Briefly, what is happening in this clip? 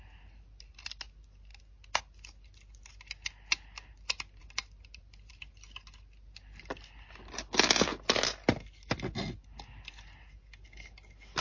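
Plastic building bricks clicking and snapping as they are pressed onto a model, with small rattles of loose bricks. The clicks come scattered and irregular.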